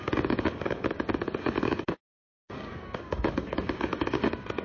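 Aerial fireworks crackling and popping in a rapid, dense barrage. The sound cuts out completely for about half a second a little after two seconds in, then the crackling carries on.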